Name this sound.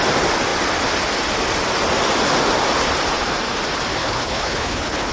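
sea waves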